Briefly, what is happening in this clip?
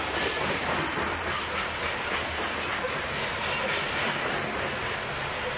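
Covered hopper cars of a CSX freight grain train rolling steadily past at close range. The steel wheels clatter over the rail with a continuous rumble.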